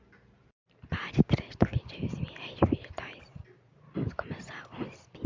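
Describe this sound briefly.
Close-miked ASMR of fidget toys: soft whispering mixed with the taps, scrapes and crinkles of toys handled right at the microphone.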